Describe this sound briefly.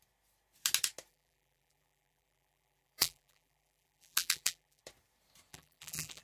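Spring-loaded solder sucker (desoldering pump) being fired over solder joints.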